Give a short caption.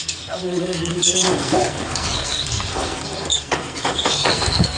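Lovebirds in a colony room.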